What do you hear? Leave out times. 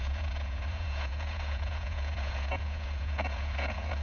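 Portable radio-cassette player hissing with static as its tuning dial is turned, with scattered crackles and clicks over a steady low hum.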